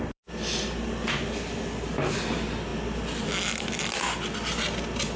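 Foam takeout container being handled and its lid opened: scattered short scrapes and clicks, the loudest cluster about three and a half seconds in, over a steady room hum.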